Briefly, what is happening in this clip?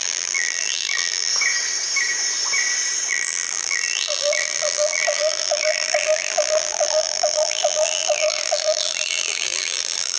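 Natural ambience of insects and birds: a steady high insect drone, with rows of short repeated chirps and falling whistled bird calls.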